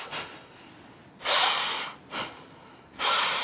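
Forceful, rhythmic abdominal breathing by a man: three strong breaths about two seconds apart, each followed by a short, weaker one.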